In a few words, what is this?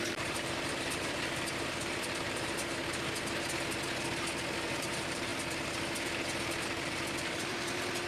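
tractor baler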